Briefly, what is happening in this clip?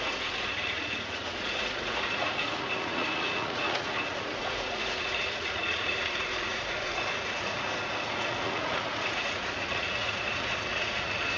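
Two-stage snowblower fitted with an aftermarket impeller kit, its engine running steadily under load as it clears and throws wet snow.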